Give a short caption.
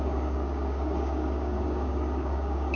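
Bath water with a bath bomb dissolving and fizzing softly, over a steady low hum, with two short drip-like plinks.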